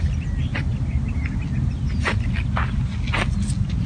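Footsteps crunching on a sandy dirt trail, a few scattered steps, over a steady low rumble.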